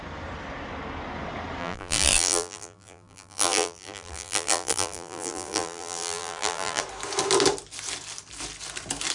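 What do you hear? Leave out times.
Protective plastic film being peeled off a convex mirror and crumpled by hand: a run of irregular crinkling and tearing. A single sharp knock.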